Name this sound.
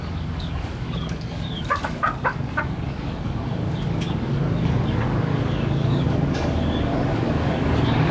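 turkey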